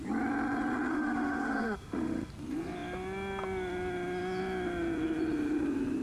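Eerie, drawn-out cries of unknown origin: one steady cry of about a second and a half, then, after a short pause, a longer and slightly higher cry of about three seconds that wavers and sags near its end.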